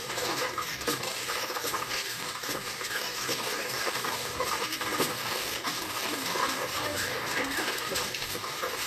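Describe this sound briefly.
Loose coins rattling through a coin-counting machine as it counts them: a steady clatter of many small metallic clinks.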